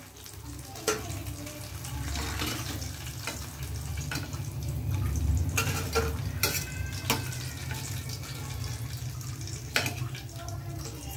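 Breaded fish fingers deep-frying in hot oil in a kadai, a steady sizzle, with several sharp clinks of a perforated steel skimmer against the pan and a steel plate as the fried pieces are lifted out.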